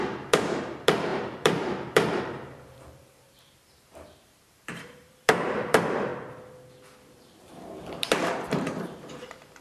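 Body hammer tapping down a high spot in the steel body panel of a 1966 Mustang while a welded stud is held out with a stud lever. Six sharp metallic strikes about two a second, then three more after a pause, then a few lighter scattered knocks near the end; some strikes leave a brief ring.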